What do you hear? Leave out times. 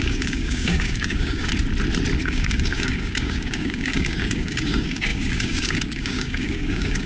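Mountain bike ridden fast down dirt singletrack, heard from a chest-mounted action camera: wind buffeting the microphone, tyres rolling over dirt and dry leaves, and rattling clicks from the bike over bumps.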